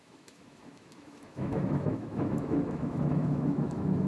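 Rain falling steadily, then thunder breaking suddenly about one and a half seconds in and rumbling on loudly through the rest.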